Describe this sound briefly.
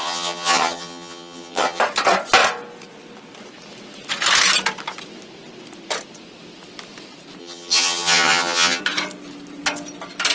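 Irregular metallic clanks, clinks and rattles of steel body panels and hand tools as the front fenders and grille are unbolted and lifted off a 1953 Chevrolet, with sharp knocks in scattered clusters.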